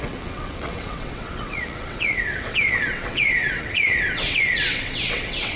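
A bird calling: a run of about eight falling whistled notes, a little under two a second, starting about one and a half seconds in. The last few notes come out harsher and fuller. Faint ticks and a steady low background noise lie underneath.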